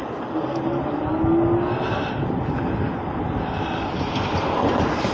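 Riding noise from an Eahora Juliet e-bike: wind rushing over the handlebar-mounted microphone and tyres on pavement, with a faint rising whine about half a second in. There is a brief louder bump about four and a half seconds in, as the bike rolls from the road onto the concrete path.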